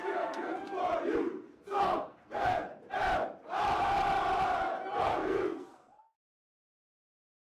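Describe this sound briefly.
A team of football players shouting and chanting together as a group.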